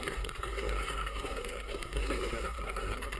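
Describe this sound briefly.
Bicycle being ridden along a gravel path.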